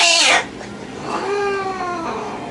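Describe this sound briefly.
Domestic cat yowling over and over, about five long drawn-out caterwauls, while it is held down on the exam table for treatment. Two short harsh bursts come between the later calls.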